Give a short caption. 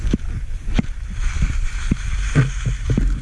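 Wind buffeting the microphone of a body-worn camera while skiing downhill, a steady low rumble, with the skis scraping and hissing over the snow in several louder surges.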